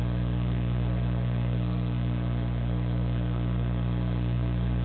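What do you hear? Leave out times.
Steady electrical hum: a low, buzzy tone with many overtones that does not change at all.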